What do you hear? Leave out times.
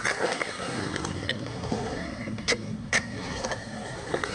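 Skateboard wheels rolling on concrete, a continuous rumble broken by sharp clacks of the board and wheels.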